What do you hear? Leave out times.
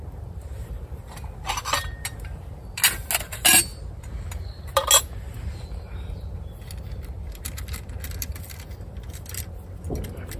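Metal clinks and rattles from a stainless steel billycan.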